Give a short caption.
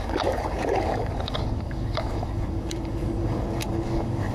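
Water splashing and sloshing as a hooked smallmouth bass thrashes at the surface beside a kayak.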